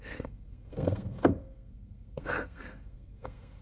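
A few short knocks and clinks of glass containers being handled on a table. There are about four, with the sharpest one about one and a half seconds in.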